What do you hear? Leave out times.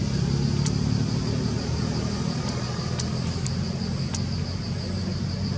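Steady low mechanical rumble, like a motor running at a distance.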